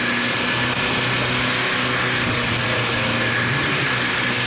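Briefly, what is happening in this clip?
Twin 200 hp outboard motors running steadily at high speed as the boat pounds through rough water, with a constant rushing hiss of wind and spray over the microphone.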